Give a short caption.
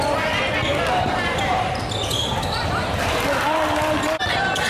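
A basketball bouncing on a hardwood gym floor during play, with spectators and players shouting over it in a reverberant hall.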